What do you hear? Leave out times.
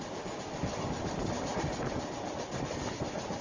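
Indian express passenger train running, heard from an open coach doorway: steady rumble and wind with the clickety-clack of wheels over rail joints.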